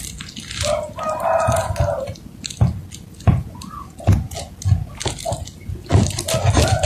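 Small kitchen knife cutting a block of tempeh on a wooden table: several separate sharp knocks of the blade against the wood, with faint handling rustle between them.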